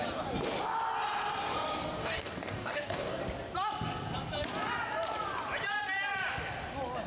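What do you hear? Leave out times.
Busy gymnasium with many voices talking and calling out, under repeated thuds and knocks on the wooden floor.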